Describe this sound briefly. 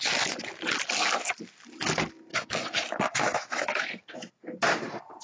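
Foil-wrapped Bowman Chrome football card packs crinkling and crackling as they are handled and pulled from the box, in several spells of rapid crackle with short pauses between.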